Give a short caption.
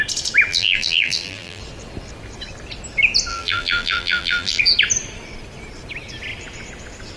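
Songbirds singing.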